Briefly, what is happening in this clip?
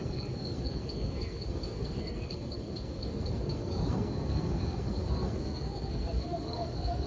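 Dogs moving and sniffing close to a trail camera: a steady low rustling, snuffling noise. Over it runs a continuous, high, rapidly pulsing trill like an insect's, with a few faint short chirps.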